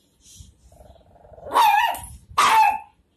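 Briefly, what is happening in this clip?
Chihuahua growling and barking at its own reflection in a mirror.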